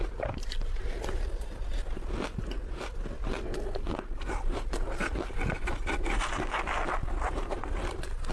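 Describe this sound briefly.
Soft shaved ice coated in matcha powder being crunched and chewed, with a spoon scraping and scooping through the ice in the bowl; a dense, irregular crackle of bites.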